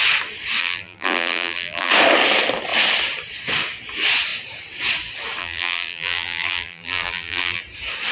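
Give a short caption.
Hands scooping and turning a heap of freshly treated seed on a plastic sheet, mixing the treatment through it.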